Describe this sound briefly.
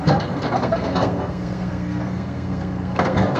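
Hydraulic excavator's diesel engine running steadily while it works.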